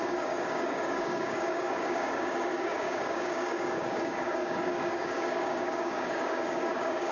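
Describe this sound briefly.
MAN heavy-haulage tractor unit's diesel engine running steadily as it slowly pulls a long multi-axle trailer, a constant drone with no change in pitch.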